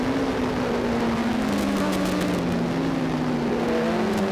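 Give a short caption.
Kawasaki ZX-10 inline-four race engine heard onboard at speed, with wind rush. The engine note drops in steps as the bike brakes and downshifts into a corner.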